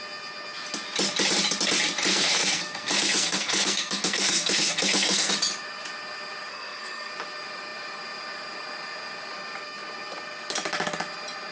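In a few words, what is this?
metal tools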